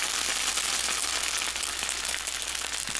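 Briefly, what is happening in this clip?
Okonomiyaki sizzling and crackling on a hot Presto electric griddle, a steady hiss full of tiny pops.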